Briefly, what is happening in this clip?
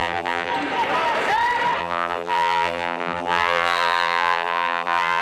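Crowd chatter in a basketball arena, with sneakers squeaking on the hardwood court in many short high chirps and a basketball bouncing.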